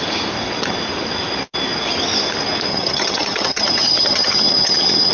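A quick run of light clicks and taps about halfway through as a rawhide wayang kulit puppet is handled close to the microphone, over a steady high-pitched insect drone.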